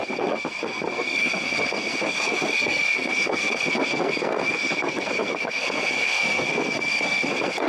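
Mil Mi-24 Hind helicopter in flight: the steady high whine of its twin turboshaft engines over the rapid chop of the rotor blades.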